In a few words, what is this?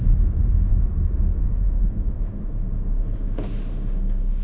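car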